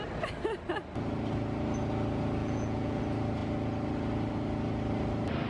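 Steady droning hum of a parked jet airliner on the apron, with a low whine on top. It starts suddenly about half a second in and cuts off just before speech near the end.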